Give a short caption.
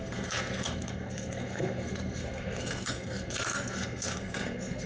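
Kitchen shears cutting through a raw chicken alongside the backbone, giving a scattering of short, irregular snips and crunches.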